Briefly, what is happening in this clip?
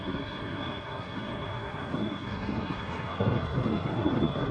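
CSX double-stack intermodal freight train rolling past.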